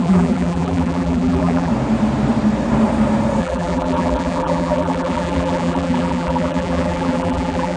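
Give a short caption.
Toei Oedo Line linear-motor subway car running, heard from inside the car: a steady rumble with humming tones.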